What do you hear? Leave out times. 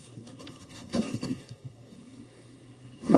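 Pallet-wood boards being handled and set down on a wooden workbench: a handful of sharp wooden knocks and clatters.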